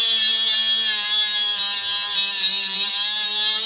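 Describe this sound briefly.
Hand work on a rusty cast-iron drill stand. A couple of sharp metal knocks come first.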